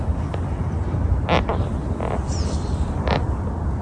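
Massage table creaking a few short times under the therapist's pressure, faint, over a low rumble, with a small bird chirping high up every second or two.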